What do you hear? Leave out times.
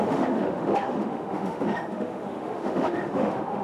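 Running noise heard inside a JR Kyushu 305 series electric multiple unit, motor car MoHa 305-106: a steady rumble with wheels clicking over rail joints.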